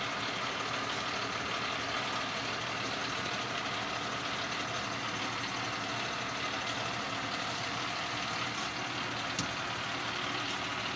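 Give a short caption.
Concrete mixer truck's diesel engine running steadily.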